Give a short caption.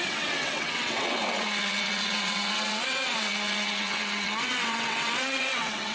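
Small nitro glow engine (Thunder Tiger Pro-18BXS) of a 1/10 RC monster truck running, with a high, buzzy note and frequent short throttle blips as it is driven.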